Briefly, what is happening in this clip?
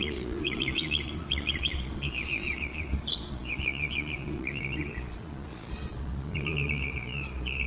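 A bird chirping in rapid high trills, one short series after another, gradually stepping lower in pitch, over a faint low background rumble.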